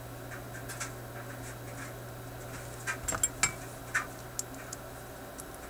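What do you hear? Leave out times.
Small metal clicks and light scraping as the parts of a radio's slide power switch are handled and fitted together by hand: scattered ticks.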